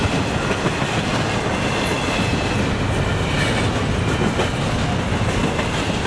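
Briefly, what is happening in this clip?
Freight locomotive's multi-note air horn finishing a grade-crossing signal.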